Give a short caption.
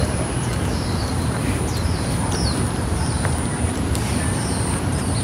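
Cicadas buzzing in a steady high drone with short breaks, while birds chirp over it again and again, each chirp a short falling note. A few light footsteps click on the path.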